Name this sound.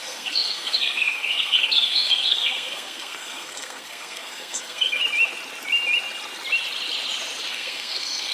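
birds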